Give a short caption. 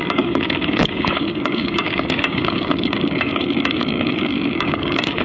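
Mountain bike ridden fast down a dirt singletrack trail, heard through an action camera's microphone.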